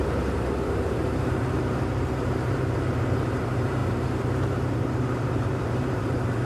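Ultraflight Samba XXL light aircraft in flight, heard from inside the cockpit: the engine and propeller drone steadily.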